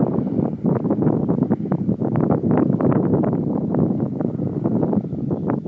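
Loud, irregular rumbling and crackling noise on the phone's microphone, the kind made by wind buffeting or handling. It fades away just after the end.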